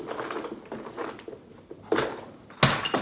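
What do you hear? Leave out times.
Rummaging through a small plastic tackle box: small parts clicking and rattling.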